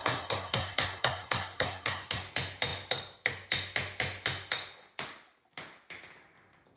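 Rapid, evenly spaced hammer blows, about three and a half a second, driving the crankshaft bearing out of a Super Rhino 2 engine's side cover. The blows stop about four and a half seconds in, and two or three weaker knocks follow.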